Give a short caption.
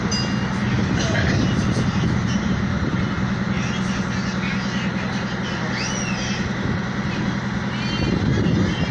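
A houseboat's engine running steadily, a low even hum under water and wind noise.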